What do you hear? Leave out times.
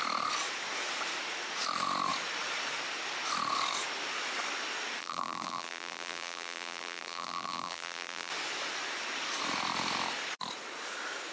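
A man snoring in his sleep.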